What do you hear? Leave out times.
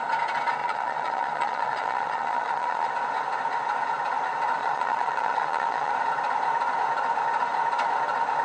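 DCC sound decoder in a Heljan OO gauge Class 45 model locomotive playing a Legomanbiffo recording of its Sulzer diesel engine through a small EM1 speaker.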